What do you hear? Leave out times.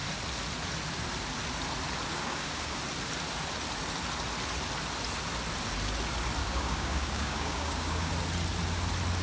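Fountain water jets splashing steadily onto a bronze statue and into its pool, a constant rushing hiss.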